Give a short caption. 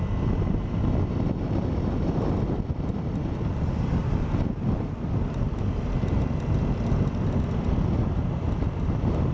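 Motorcycle engine running steadily on the move, a loud low rumble mixed with wind noise on the microphone.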